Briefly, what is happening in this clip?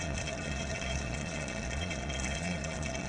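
Steady mechanical hum of a pond water pump, heard underwater: a low rumble with several steady tones over a constant watery hiss.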